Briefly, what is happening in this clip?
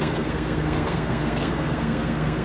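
Small side cutters clicking and scraping against a circuit board, a handful of light ticks, over a steady low electrical hum.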